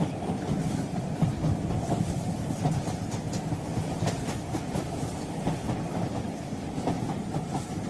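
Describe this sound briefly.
Steady low rumble with fast, dense rattling clicks, like a train running on rails.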